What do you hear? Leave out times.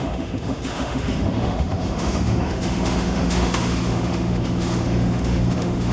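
Yacht's inboard diesel engine idling with a pulsing exhaust beat.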